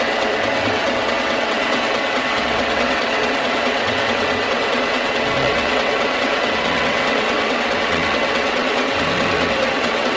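Small milling machine's spindle motor running steadily at speed with an even whine while a drill works into a brass valve guide-cover.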